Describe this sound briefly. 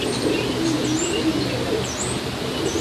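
Birdsong: a dove cooing over and over in low, soft phrases, with small birds chirping high and quick above it.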